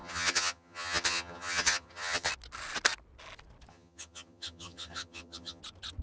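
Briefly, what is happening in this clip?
Cordless drill running in short bursts, spinning a notched head stud used as a long thread chaser down the head-bolt holes of a cast-iron engine block.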